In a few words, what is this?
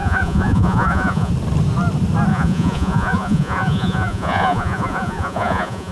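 geese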